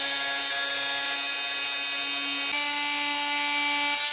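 Corded oscillating multi-tool with a round blade running steadily while it cuts through a plastic car side skirt, a loud even buzz whose pitch shifts slightly a little under three seconds in.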